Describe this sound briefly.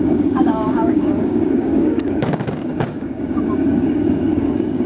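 Gas forge burner running with a steady, low rushing noise.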